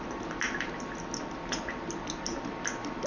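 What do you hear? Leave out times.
Tabasco sauce being shaken out of a small glass bottle into a glass dish.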